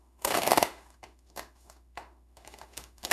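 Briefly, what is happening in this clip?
A tarot deck shuffled by hand: bursts of cards sliding and slapping against each other.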